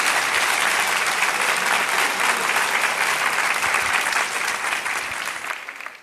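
Audience applauding, a dense steady clapping that fades away near the end and then cuts off.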